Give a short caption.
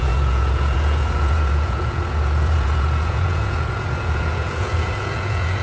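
A truck's engine and road noise heard from inside the cab as it drives along a street.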